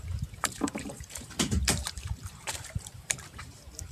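Water sloshing and slapping against a small fishing boat's hull, with irregular sharp splashes or knocks over a steady low rumble.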